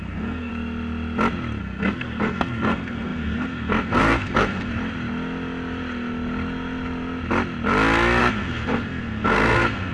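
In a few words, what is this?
ATV engine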